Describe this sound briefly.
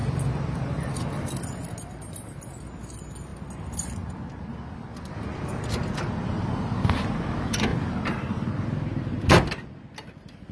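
Keys jangling and clicking in the lock of a sheet-metal door as it is unlocked, with a few sharp metallic clicks, over a low steady rumble.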